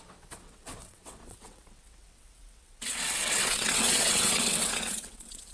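Water poured from a bucket into a stone trough: a rushing splash of about two seconds, starting about three seconds in and fading out, after a few faint taps.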